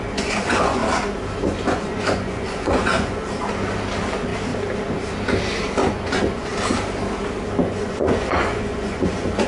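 Wooden spoon stirring stiff cookie dough in a glass mixing bowl, knocking and scraping against the glass in irregular clicks, with two louder knocks shortly before the end.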